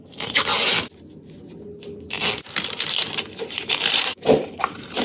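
Crinkly plastic wrap being torn and peeled off a toy ball in several bursts of tearing and crinkling, with a few small clicks and a louder crackle near the end.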